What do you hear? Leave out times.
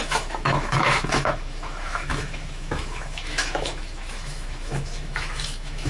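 Metal and wooden spoons knocking and scraping in a plastic basin as cut vegetables are mixed in kimchi sauce. Scattered short knocks.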